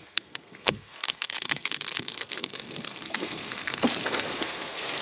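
A cut tree slowly falling: separate sharp cracks of wood giving way, building into a dense crackling and snapping of breaking branches, loudest about four seconds in and again near the end.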